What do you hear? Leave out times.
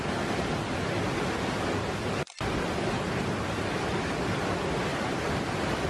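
Giessbach Falls pouring down close at hand, a loud steady rush of falling water heard from behind the falling curtain.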